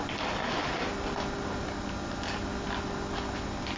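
Paper rustling and light clicks as a hot bag of microwave popcorn is handled and opened, mostly in the first second, with scattered ticks after. A steady low electrical hum runs underneath.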